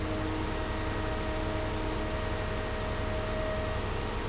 arbeitsgeräusche einer betonmischpumpanlage
soundmap nrw
project: social ambiences/ listen to the people - in & outdoor nearfield recordings
15 June, 12:11